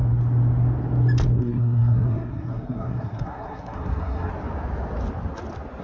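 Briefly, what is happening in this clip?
Honda Ridgeline pickup's doors and latches clunking.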